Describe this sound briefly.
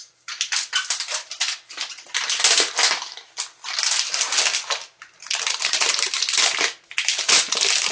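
Protective sheet and plastic film wrapping being pulled and handled, rustling and crinkling.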